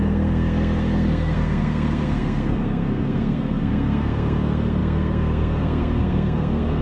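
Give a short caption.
ATV engine running under way, its pitch rising and falling as the throttle opens and eases.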